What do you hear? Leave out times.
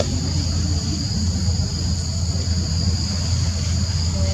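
Steady high-pitched chorus of forest insects over a low rumble of background noise, with patches of chirping.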